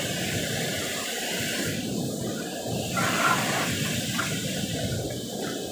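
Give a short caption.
Pressure washer spraying a jet of water, a steady hiss of spray.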